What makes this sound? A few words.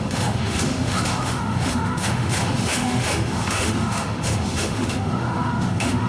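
fish scaler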